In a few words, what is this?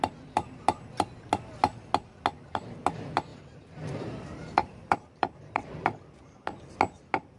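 hammer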